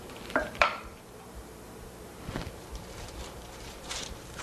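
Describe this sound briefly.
A wooden spoon knocking and scraping against a metal saucepan as cooked playdough is scraped out.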